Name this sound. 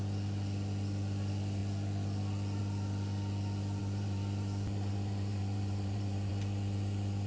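hot air station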